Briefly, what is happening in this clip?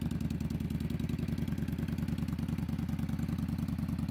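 The V-twin engine of a 2018 Indian Scout Bobber idles steadily through a Freedom Performance Combat 2-into-1 exhaust.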